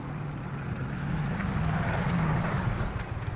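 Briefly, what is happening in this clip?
Motorcycles passing on the road, their engines rising and fading.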